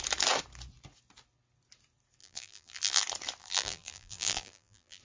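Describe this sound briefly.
A 1992 Fleer Ultra Series 2 card-pack wrapper being torn open and crinkled.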